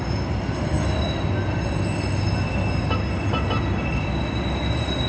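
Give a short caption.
Siemens light rail train running on street track, its steady electric hum joined by high-pitched whining wheel-squeal tones that grow as it approaches.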